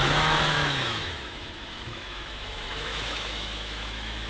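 Jeep Wrangler Rubicon 4xe driving slowly through deep mud. Its revs rise and fall once in the first second and a half, then settle into a steady run.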